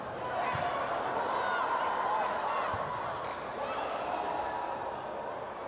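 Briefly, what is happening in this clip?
Volleyball arena crowd noise with voices and shouts during a long rally.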